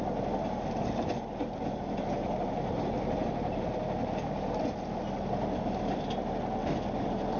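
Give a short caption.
Compact tractor's engine and mower running steadily while mowing grass, a constant droning hum that holds an even pitch.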